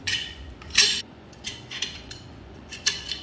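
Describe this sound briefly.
Metal knocks and taps from AK-47 trigger-group parts being worked into the steel receiver.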